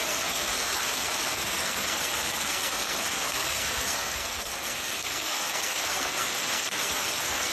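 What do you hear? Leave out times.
Mountain valley stream and a thin waterfall running over rock: a steady rush of water.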